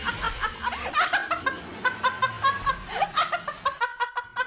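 A woman laughing in rapid, high-pitched bursts, over a low steady hum.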